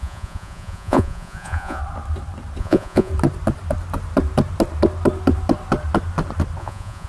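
Fingertips pressing and dimpling pizza dough in a thin enamel-steel baking tray, making a quick, uneven run of sharp taps, about four or five a second, after a single louder knock.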